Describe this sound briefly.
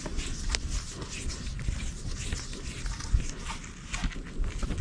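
Cord being wound by hand around a wooden stick: irregular rustling and scraping of rope on wood with scattered small clicks, over a low, uneven rumble of wind on the microphone.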